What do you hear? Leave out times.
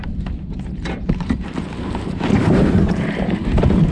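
Rapid irregular clicks and knocks of a fishing rod and casting reel being handled in a kayak.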